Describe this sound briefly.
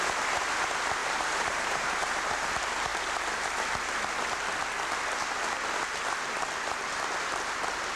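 Audience applauding.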